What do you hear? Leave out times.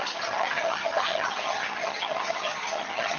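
Steady splashing and trickling of water from a running turtle-tank filter.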